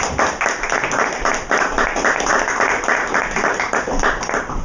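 A small audience applauding, the clapping dying away near the end.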